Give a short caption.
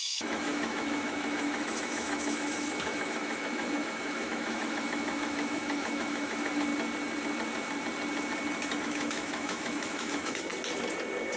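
Milling machine spindle running while a drill and a counterbore cut into steel plate.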